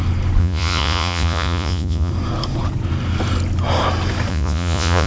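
Spinning reel being worked against a hooked fish, giving a rasping, zipper-like sound, over a steady low rumble. Water washes and splashes over the jetty rocks about a second in, around four seconds in, and again near the end.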